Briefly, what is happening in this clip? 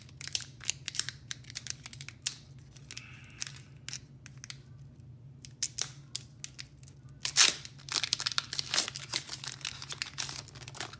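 A foil Pokémon booster pack wrapper being torn open and crinkled by hand.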